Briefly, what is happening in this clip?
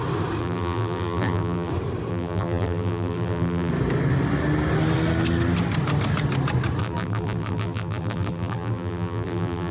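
A small engine revving up and running over steady background noise.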